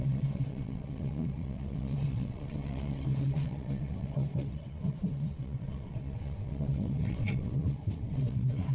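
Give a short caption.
Class 455 electric multiple unit running on the rails, heard from inside its rear cab: a steady low rumble with scattered clicks and knocks as the wheels pass over points and rail joints.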